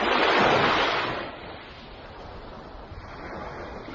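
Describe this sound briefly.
Small, calm waves breaking on a sandy beach and washing up the shore.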